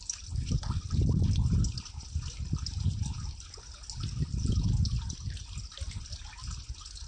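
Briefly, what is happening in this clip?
Meltwater from an overhanging snow pack dripping into a shallow pool: many small drops plopping on the water, irregular and continuous.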